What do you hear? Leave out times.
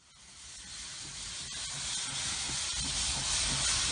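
Steam locomotive passing close below.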